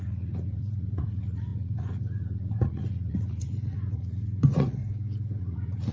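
Wet, sticky bread dough sliding out of a bowl as a silicone spatula scrapes it free, with faint squelches and a few soft taps, over a steady low hum.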